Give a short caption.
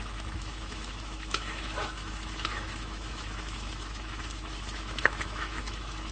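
Chicken wings, potatoes and carrots simmering in a little broth in a frying pan with a steady sizzle, stirred with a ladle that knocks against the pan a few times.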